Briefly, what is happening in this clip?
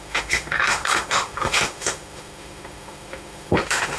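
Foil sheet-mask pouch crinkling as it is handled.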